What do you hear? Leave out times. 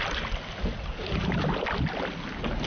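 Water splashing and dripping around a kayak in irregular small bursts, with wind rumbling on the microphone.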